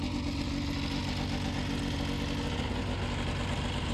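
Two-stroke snowmobile engine idling steadily with the hood off, being run to warm up.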